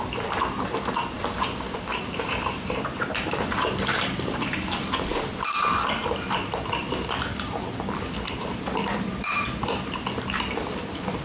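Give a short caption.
Eating up close: chewing and wet mouth sounds from a meatball-stuffed squid and spicy seblak, with sharp clinks of a metal spoon and fork against ceramic bowls.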